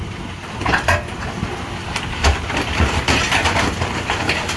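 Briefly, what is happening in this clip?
McNeilus rear-loader garbage truck running at the kerb while bulky household items are thrown into its hopper, with repeated crashes and knocks of wood and furniture landing over the steady engine hum. The hydraulic packer blade cycles to sweep the load in.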